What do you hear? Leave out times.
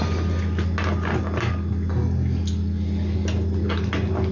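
Irregular metallic clinks and taps of hand tools and bicycle crankset parts being handled.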